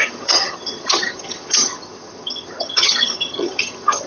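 Close-miked chewing of soft bread, with wet mouth clicks about every half second. Near the end comes a short crackle of soft pull-apart bread being torn apart.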